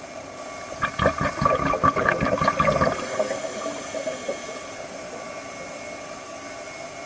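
A diver's exhaled air bubbles gurgling underwater: a crackling burst that starts about a second in, lasts about two seconds and then fades, over a steady faint hiss.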